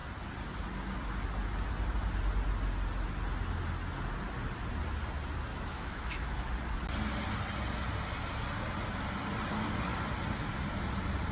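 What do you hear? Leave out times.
Steady outdoor background noise: a low rumble with a hiss over it. Its texture shifts a few times, at the cuts between clips.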